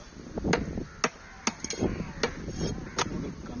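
A heavy knife chopping a whole fish on a wooden stump block: five sharp, irregularly spaced chops.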